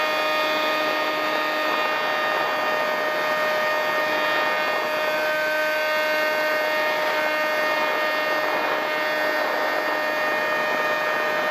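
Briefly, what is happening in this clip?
Electric motor and propeller of a Skywalker RC plane (910kv brushless motor) whining steadily in flight, heard from the onboard camera over a hiss of air.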